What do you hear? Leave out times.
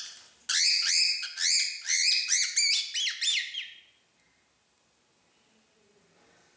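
Cockatiel calling in two quick runs of repeated notes, each note sliding down in pitch.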